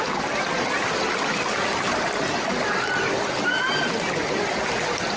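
Shallow stream running over rocks: a steady rush and trickle of water.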